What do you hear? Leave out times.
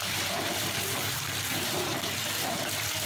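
Chicken pieces sizzling in hot oil in a nonstick frying pan: a steady hiss, with the occasional scrape and tap of a wooden spatula stirring them.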